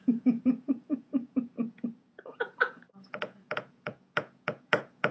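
Women laughing in a run of short, even pulses about four a second, breaking off about one and a half seconds in, then picking up again louder and a little slower.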